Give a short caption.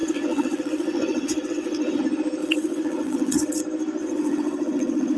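A steady low machine hum, with a few small clicks from garlic cloves being peeled and split against a boti blade.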